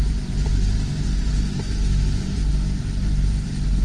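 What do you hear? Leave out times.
Dometic 12,000 BTU self-contained marine air conditioner running, compressor and blower together.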